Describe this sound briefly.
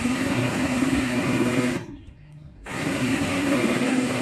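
Worx Switchdriver cordless drill running at a steady pitch, driving a thin twist bit through a keyless chuck on a hex adapter into a small block of wood.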